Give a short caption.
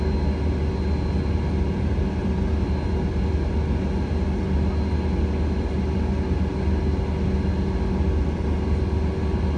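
Jet airliner taxiing, heard from inside the cabin: the engines at low taxi power make a steady low rumble with a few faint steady whining tones over it.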